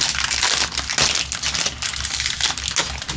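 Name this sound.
booster pack wrapper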